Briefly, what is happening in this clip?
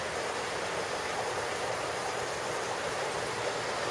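Standard-gauge tinplate model trains running on the layout's track: a steady whirring rumble of electric motors and metal wheels on metal rail.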